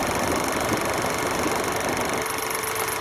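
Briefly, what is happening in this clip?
Rumbling road noise heard from inside a moving vehicle.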